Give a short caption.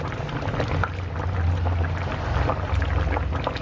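A pot of tilapia in coconut-milk sauce simmering, with a steady crackle of bubbles popping over a low hum.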